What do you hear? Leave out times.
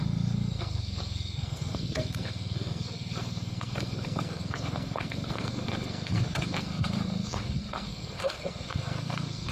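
Steel crowbar levering at a buried rock in dry soil: scattered sharp knocks and scrapes of the bar against stone.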